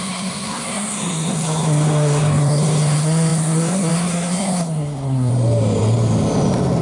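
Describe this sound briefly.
Diesel farm pulling tractor at full throttle dragging the weight-transfer sled down the track.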